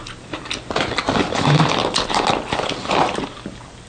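Close-miked chewing of food, with wet mouth clicks and light crackles scattered throughout.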